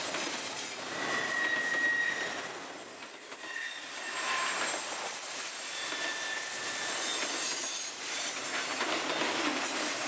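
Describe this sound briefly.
Double-stack intermodal freight train rolling past: the steady noise of its well cars' wheels running on the rails, with short high-pitched wheel squeals a few times.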